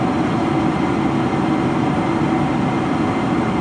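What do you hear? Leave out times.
Jet airliner engines spooling up.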